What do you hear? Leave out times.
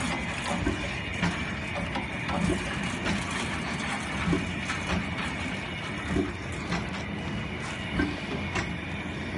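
Automatic plastic tube filling and sealing machine running: a steady rattle of many clicks and knocks over a continuous hiss.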